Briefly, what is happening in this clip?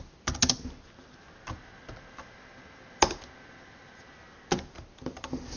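Typing on a computer keyboard: irregular key clicks in quick runs with short pauses between, a few keystrokes sharper than the rest.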